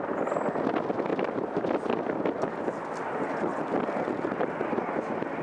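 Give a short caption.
Mitsubishi Regional Jet's Pratt & Whitney PW1200G geared turbofan engines on final approach and landing: a steady jet noise with low engine tones.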